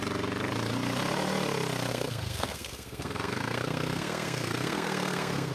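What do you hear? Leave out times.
Quad bike (ATV) engine being ridden hard: its pitch rises and falls again and again with the throttle.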